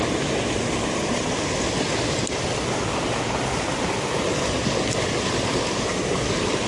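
Water pouring out of a spillway culvert pipe into a pool, a steady rushing sound. Two faint high ticks come about a third and two thirds of the way through.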